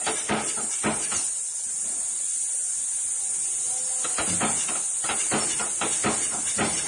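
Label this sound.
punch press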